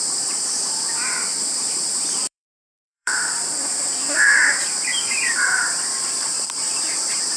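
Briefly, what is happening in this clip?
Crows cawing now and then over a steady high-pitched insect drone.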